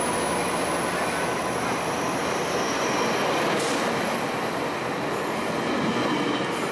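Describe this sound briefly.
Tri-Rail diesel commuter train, locomotive and bilevel passenger coaches, rolling past close by: a steady loud din of engine and wheels on rail.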